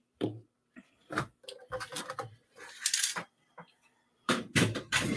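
Cardstock and crafting tools being handled: a scored sheet of cardstock lifted off a scoring board and moved onto a grid mat, with a scoring stylus set down. It makes a scattered run of short paper rustles, slides and light knocks, busiest near the end.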